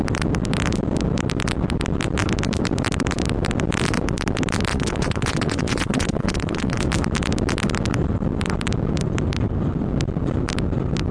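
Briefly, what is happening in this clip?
Off-road race vehicle driven fast over a rough desert dirt track, heard from inside the cab: a steady low rumble of engine and tyres with dense rattling and clatter from the body and gravel.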